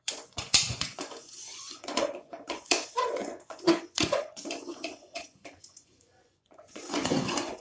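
An aluminium pressure cooker lid, fitted without its rubber gasket, being twisted and worked open. It makes an irregular run of metal-on-metal scrapes and clanks against the cooker's rim, with a longer scrape near the end.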